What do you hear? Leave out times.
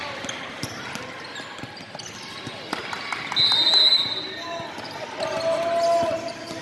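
Basketball game on a hardwood gym floor: the ball dribbling, a couple of brief high sneaker squeaks, and players and spectators calling out across the large hall.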